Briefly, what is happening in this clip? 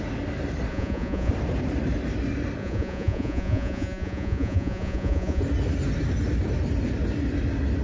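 Freight train's cars, flatcars and autoracks, rolling past at close range: a steady rumble and rattle of steel wheels on rail, with a faint thin wheel squeal and brief sharp clanks now and then.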